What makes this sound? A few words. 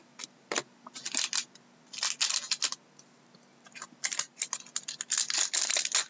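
trading cards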